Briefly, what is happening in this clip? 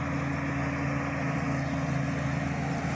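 Crawler bulldozer's diesel engine running steadily under load as its blade pushes soil and brush, growing gradually louder as the machine comes closer.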